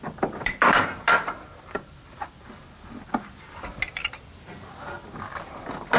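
Metal clicks and clatters from pliers and a spring hose clamp being fitted on a washer's rubber tub-to-pump hose: a quick cluster of sharp clicks about half a second in, faint taps and rubbing after, and another clatter near the end.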